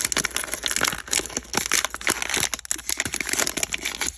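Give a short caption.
Wrapper of a Panini Prizm basketball card value pack being crinkled and torn open by hand: a steady run of irregular crackles and rustles.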